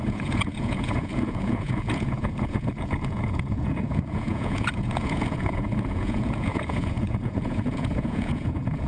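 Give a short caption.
Steady rush and spray of lake water against a wakeboard as it is towed across the water, heard from a camera housing mounted on the board, with wind on the microphone.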